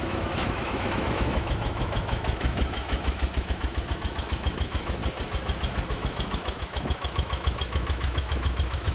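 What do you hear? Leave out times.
Single-cylinder diesel engine of a công nông farm truck loaded with soil, chugging steadily as it drives along, with a rapid even knock.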